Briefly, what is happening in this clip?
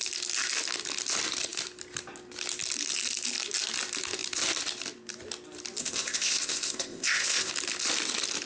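Silver foil trading-card pack wrappers crinkling and tearing as packs are ripped open by hand, in repeated bursts with short pauses between packs. A faint steady hum lies underneath.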